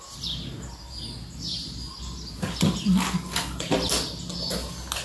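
A few sharp clicks and taps, about two and a half seconds in and again about three and a half seconds in, as a plastic credit-card folding knife is handled and set down on a wooden table. Faint bird chirps sound in the background early on.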